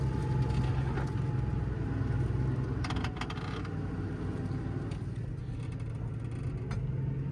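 New Holland tractor engine running steadily under load while ploughing, heard from inside the cab, with a burst of rattling clicks about two and a half seconds in.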